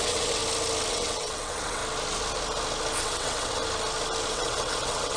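Renault Logan's 1.6 eight-valve K7M petrol engine idling steadily, with a steady hum held on one note.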